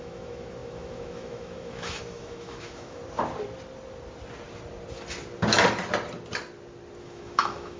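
Cookware and utensils clattering at a gas stove: a wok and spatula knocking, with several sharp knocks and clinks, the loudest a cluster about five and a half seconds in and more near the end. A steady hum runs underneath.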